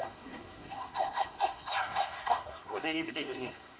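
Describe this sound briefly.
Domestic turkey hen and her young poults calling.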